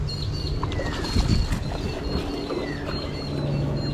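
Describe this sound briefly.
Baitcasting reel being wound in as a hooked barramundi splashes and swirls at the surface close to the bank, with birds chirping.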